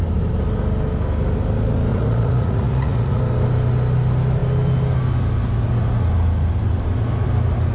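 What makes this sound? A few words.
UTV engine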